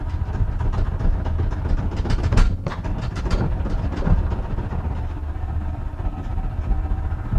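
HappiJac 12-volt electric bed lift running as it lowers a bunk bed and couch. There is a steady low hum with scattered clicks and rattles, bunched together around the middle.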